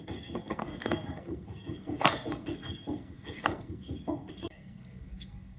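Cardboard watch box and its packaging being handled and opened by hand: a run of irregular clicks, taps and rustles, the loudest about two seconds in, thinning out after about five seconds.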